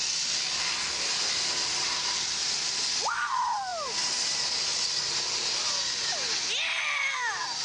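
Rushing wind blowing over the onboard microphone of a Slingshot reverse-bungee ride capsule as it swings, a steady hiss throughout. A short vocal cry rises and falls in pitch about three seconds in, and a second one comes near the end.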